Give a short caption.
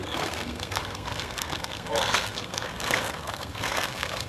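Thin plastic courier mailer bag crinkling and rustling as hands handle it and pull it open.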